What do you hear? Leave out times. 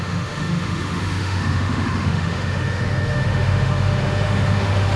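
Ingco inverter welding machine powered up and running, its cooling fan whirring steadily with a low hum and a thin electrical whine.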